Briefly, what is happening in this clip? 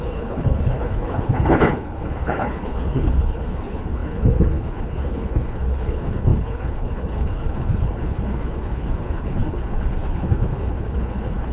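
JR Nambu Line electric commuter train heard from inside the carriage while running: a steady rumble with a few clacks of the wheels over rail joints.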